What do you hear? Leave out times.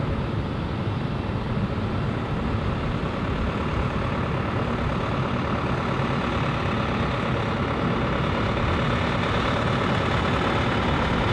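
Boeing 757 freighter's twin jet engines at takeoff power, a loud steady rumble that grows louder through the takeoff roll and liftoff.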